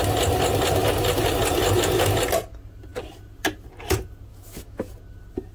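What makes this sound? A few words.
sewing machine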